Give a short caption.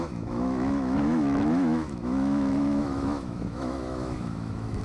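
Motocross bike engine revving hard under the rider, its pitch climbing through each gear and dropping again over and over as the bike accelerates and slows around the dirt track.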